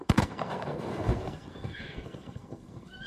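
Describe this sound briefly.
Hoofbeats.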